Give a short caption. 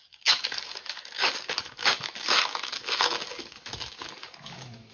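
Foil booster-pack wrapper crinkling and tearing as a trading-card pack is handled and torn open.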